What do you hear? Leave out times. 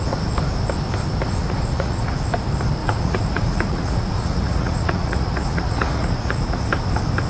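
Steady insect chorus, a constant high-pitched trill without pause.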